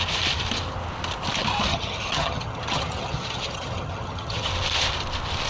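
Rustling of a jacket and dry leaf litter as a person moves close by, with two sharp knocks about two seconds in, half a second apart.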